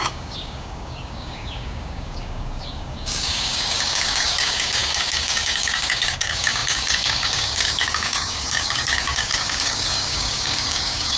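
Aerosol can of black spray paint hissing in a steady spray, starting about two and a half seconds in, with a short break near the end.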